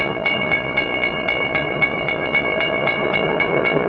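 Railroad grade-crossing warning bell ringing, about four strokes a second, over the rumble of a passing train; the bell stops near the end.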